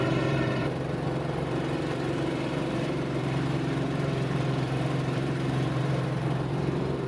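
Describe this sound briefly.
Diesel farm tractor engine running steadily under heavy load while pulling a plough through mud.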